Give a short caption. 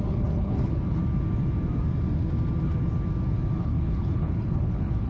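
Steady low rumble of cabin noise inside a Boeing 777-300ER on approach with its flaps extended: the airflow and the GE90 engines, with a faint steady whine above the rumble.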